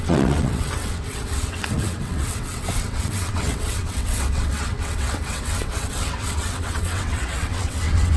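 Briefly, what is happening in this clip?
A cloth-wrapped sponge pad wiping oil stain into a Japanese elm slab, rubbing back and forth over the bare wood.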